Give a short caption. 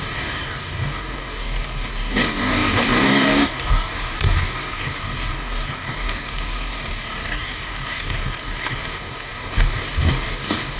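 Yamaha YZ250 two-stroke dirt bike engine revving up in repeated bursts as it is ridden over a rough dirt track, with wind rumbling on the microphone.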